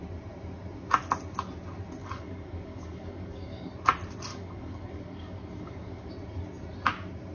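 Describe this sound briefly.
Kitchen knife cutting garlic cloves on a cutting board.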